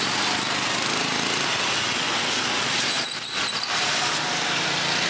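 Steady street traffic noise of small motorbike engines running, with a short dip about three seconds in.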